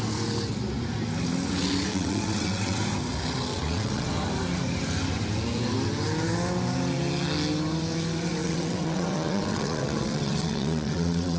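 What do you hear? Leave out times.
Several demolition derby car engines revving hard at once, their pitches rising and falling and overlapping, with now and then the crunch of cars ramming each other.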